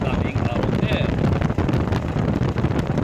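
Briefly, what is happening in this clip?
Toyota D-4D diesel engine idling from a cold start, a steady rumble with fine rapid clatter.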